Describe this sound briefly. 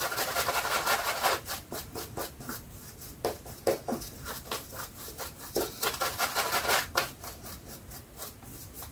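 Shaving brush working shaving-soap lather over the face and chin: rapid wet brushing strokes, in spells broken by brief pauses.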